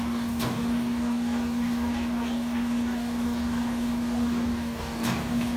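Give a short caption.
Barge's machinery running with a steady, unchanging hum over a low rumble, with two short knocks late on.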